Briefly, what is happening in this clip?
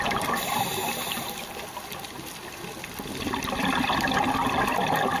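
Scuba diver breathing through a regulator, heard on an underwater camera.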